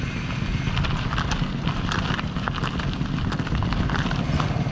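Mountain bike rolling over a rough off-road dirt track: a steady rumble with frequent irregular rattles and knocks.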